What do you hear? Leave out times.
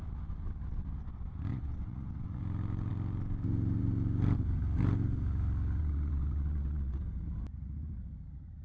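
Harley-Davidson Low Rider ST's Milwaukee-Eight 117 V-twin running at road speed with wind noise.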